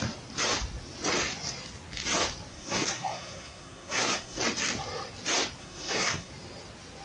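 A sledgehammer workout: a string of short, rough bursts of noise from the man's swings and forceful breathing, coming roughly in pairs about a second apart.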